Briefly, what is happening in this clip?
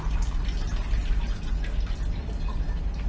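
Sangiovese wine draining freely from a basket press, dripping and trickling from the press tray's spout into a funnel on a glass demijohn, over a low steady hum.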